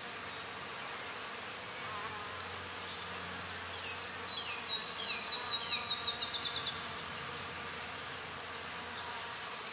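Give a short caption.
Insects buzzing and chirping in a steady high drone.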